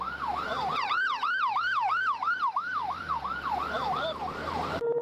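Emergency vehicle siren in a fast yelp: rapid falling pitch sweeps, about three a second, over a low rumble. It cuts off abruptly near the end.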